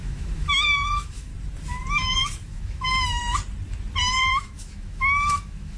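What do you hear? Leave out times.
A cat meowing: about seven short, high meows, some rising and some falling in pitch, coming at irregular intervals over a steady low rumble.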